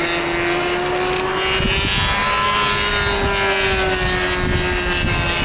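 Model Cessna 177 Cardinal's motor and propeller droning steadily in flight, the pitch rising slightly and falling back. Gusty wind rumble on the microphone from about one and a half seconds in.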